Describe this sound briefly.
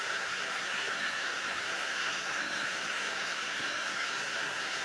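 Heavy rain pouring down steadily as a dense hiss.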